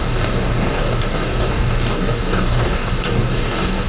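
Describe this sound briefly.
Steady hum and hiss of running steam-plant machinery.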